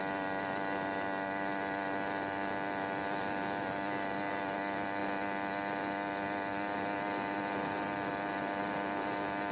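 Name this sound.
bicycle engine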